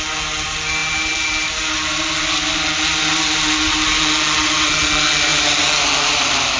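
Multirotor drone's motors and propellers whirring steadily as it descends to land. Near the end the pitch winds down and the sound stops as the motors shut off on touchdown.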